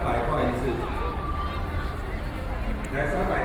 Taipei City Hakka Cultural Park - soundwalk
Yimin Festival, Fair, Binaural recordings, Sony PCM D50 + Soundman OKM II